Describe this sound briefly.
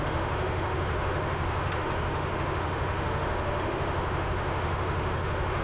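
Air blower's fan impeller driven by a water-pump electric motor, running steadily with a low hum and a rush of air.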